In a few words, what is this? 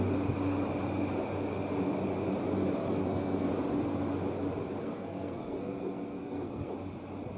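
train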